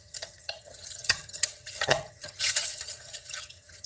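Orange half pressed and twisted on a plastic hand citrus juicer: faint squelching of the fruit with light, irregular clicks and knocks of the plastic, a few of them louder.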